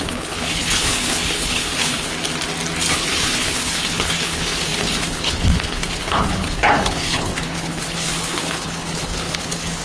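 Thick-cut bacon frying with a steady sizzle on a Camp Chef cast iron flat top griddle, the bacon grease seasoning the new griddle surface. A few short clacks of metal tongs turning the strips come a little past the middle.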